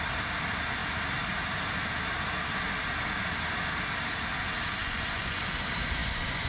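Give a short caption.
Steam hissing steadily from the LNER A4 Pacific steam locomotive Sir Nigel Gresley, with no chuffing beat.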